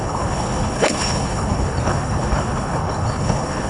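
A single sharp crack about a second in as a golf iron strikes the ball off the turf during a full swing, over a steady outdoor background hiss.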